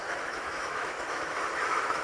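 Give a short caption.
OO gauge model of a streamlined LMS Princess Coronation Class locomotive and its coaches running past close by.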